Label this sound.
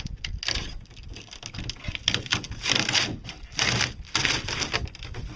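rooster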